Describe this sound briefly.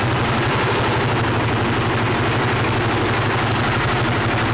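Lanz Bulldog 55 PS tractor's single-cylinder two-stroke hot-bulb engine running under load at a rapid, even beat while the tractor drives up the Cauberg.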